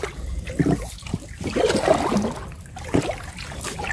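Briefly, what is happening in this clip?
Paddling an inflatable kayak.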